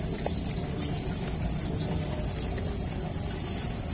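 Steady, high-pitched insect chorus, a continuous shrill drone that does not change through the moment.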